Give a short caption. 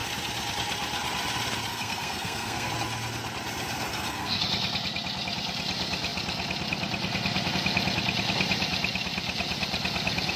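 Engine-driven homemade circular sawmill running steadily while its large blade rips mahogany logs into beams and boards.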